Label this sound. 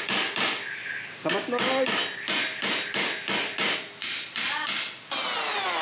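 power tool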